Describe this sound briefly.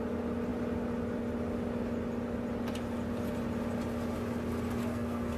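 Korvan grape harvester running steadily as it picks along the row, a constant engine drone with a droning hum.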